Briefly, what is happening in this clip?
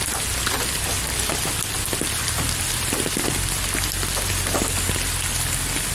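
Steady rainfall: an even hiss with many separate drops ticking through it, and a low rumble beneath.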